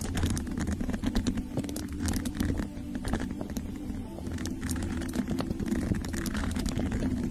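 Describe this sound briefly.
A round-headed skin-care tool brushing and patting close to the microphone: many faint crackling taps and rustles in quick succession, over a low steady hum.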